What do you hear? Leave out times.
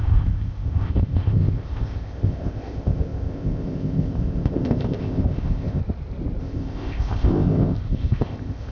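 Strong wind buffeting the microphone, a dense low rumble, with choppy water splashing around the boat.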